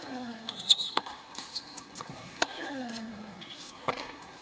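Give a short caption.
A long tennis rally on an indoor hard court.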